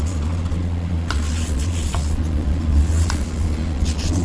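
A sheet of paper being handled and creased by hand on a tabletop, with a few short crisp ticks of the paper, over a steady low hum.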